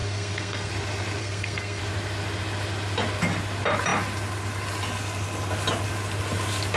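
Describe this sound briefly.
Chopped red onion sizzling in hot ghee in a stainless steel pot.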